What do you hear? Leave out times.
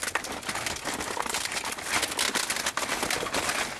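Dry leaves rustling and crackling in several long bouts, with quieter gaps between them.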